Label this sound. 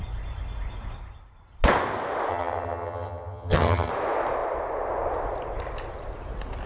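shotgun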